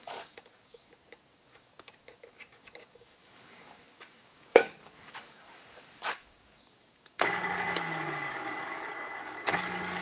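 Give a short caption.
A few light clicks and knocks.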